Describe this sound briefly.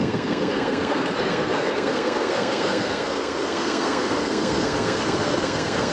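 Rooftop infinity-pool water sloshing and spilling over the pool's edge as the building shakes, with wind on the microphone.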